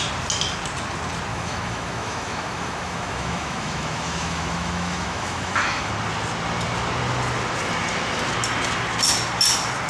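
Sparse metallic clicks and clinks of a socket wrench on a long extension being worked on an engine, over a steady low background hum; the two sharpest clinks come close together near the end.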